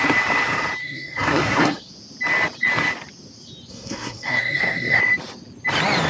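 Electric motor of a Traxxas TRX-4M RC crawler whining in short bursts of throttle as it pushes through long grass, stopping and starting several times with quiet pauses between.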